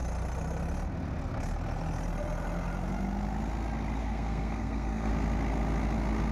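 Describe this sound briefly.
Mahindra tractor's diesel engine running steadily under load as the tractor works through deep mud.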